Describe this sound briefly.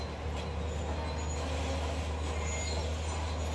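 Zoomlion crawler bulldozer working, its diesel engine a steady low drone, with a high metallic squeal from its steel tracks.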